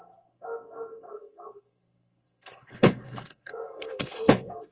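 A dog yipping and whining in short pitched cries, with three sharp knocks between about two and a half and four and a half seconds in.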